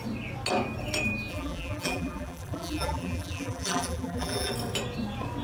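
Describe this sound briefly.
Steel tubes clinking against each other and against a steel base plate as they are stood upright on a steel bench: four sharp metal knocks.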